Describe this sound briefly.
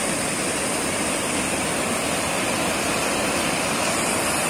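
Water from a small forest waterfall rushing over rocks.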